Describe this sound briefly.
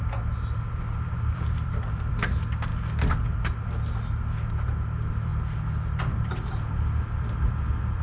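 Scattered clicks and knocks of a pilot climbing into a parked Cessna 140A's cabin and settling in.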